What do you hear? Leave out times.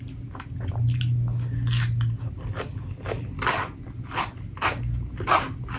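Close-up chewing of crisp raw salad, a quick, uneven run of crunches all the way through.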